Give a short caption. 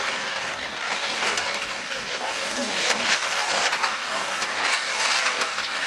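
Battery-operated plastic toy train engine running on its plastic track: a steady rattling clatter of the little motor and wheels, full of small clicks.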